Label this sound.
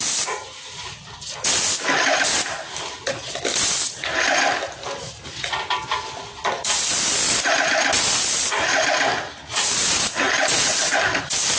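paint sprayer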